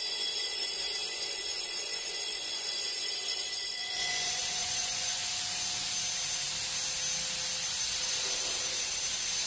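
Building fire alarm bell ringing continuously as a loud, dense, steady ringing; about three and a half seconds in its tone shifts, with a steady mid-pitched tone coming in.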